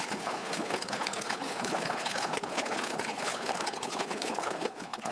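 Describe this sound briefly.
A pile of empty plastic bottles crackling and crunching continuously as puppies and people walk over them.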